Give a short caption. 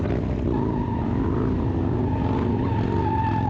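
Harley-Davidson bagger's V-twin engine revving hard while its rear tyre spins and squeals in a smoky burnout.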